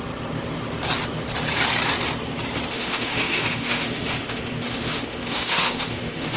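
Pink paper wrapping from a toy box being handled and pulled open, crinkling and rustling in irregular bursts.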